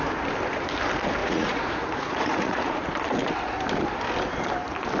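E-bike crossing a railway level crossing, its wheels and frame knocking and rattling several times at irregular intervals as they go over the rails, over a steady rush of wind and rolling noise.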